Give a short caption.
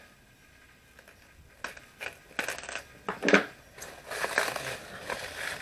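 A basin and its cover being handled as the rising beignet dough is covered.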